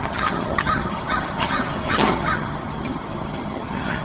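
Crows cawing: a series of short, faint caws, with one louder, sharper caw about two seconds in.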